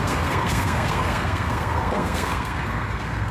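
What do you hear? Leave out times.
Steady outdoor background ambience: a low hum and rumble with a few faint short clicks.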